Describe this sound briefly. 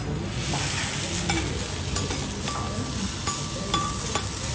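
Beef steak sizzling on a hot steel teppanyaki griddle, with sharp clicks as a metal spatula and knife tap and turn it on the plate.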